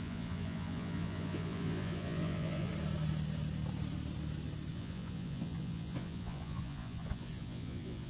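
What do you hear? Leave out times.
Steady, loud chorus of insects: a continuous high shrill drone that shifts slightly in pitch a few times.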